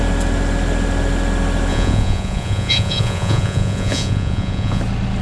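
Kubota KX040-4 mini excavator's diesel engine running steadily with its hydraulics. About two seconds in, the engine's hum shifts to a different, lower note.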